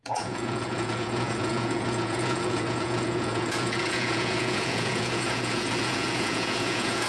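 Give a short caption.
Horizontal metal-cutting band saw starting up and cutting through a steel driveshaft tube.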